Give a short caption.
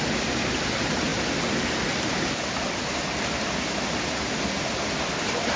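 Flowing stream water: a steady rush of water with no other events, its level and brightness jumping abruptly a few times.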